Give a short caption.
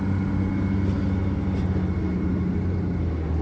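Diesel light rail railcar (NJ Transit River Line Stadler GTW) pulling away from the platform: a steady low engine drone with rail noise.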